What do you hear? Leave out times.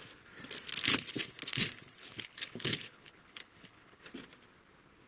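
Heavy reinforced snow chain (8 mm side chains, 10 mm cross links) clinking and rattling as it is handled and fitted around a truck tyre.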